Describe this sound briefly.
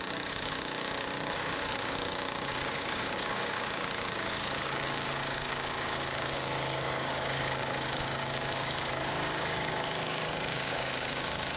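Impact wrench hammering continuously, without a pause, as it runs out a seized bolt that has been heated red hot and keeps trying to bind.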